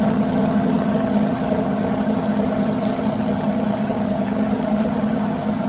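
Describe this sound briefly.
ACA P-10 rotating siren winding down after being cut off.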